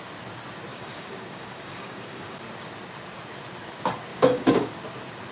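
Kitchen cookware clattering: three quick knocks in a row, a little over three and a half seconds in, over a steady low hiss.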